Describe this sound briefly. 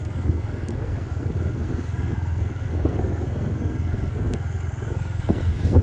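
Motorcycle riding along a road, its engine a steady low drone mixed with road and wind noise, with a few small knocks from bumps.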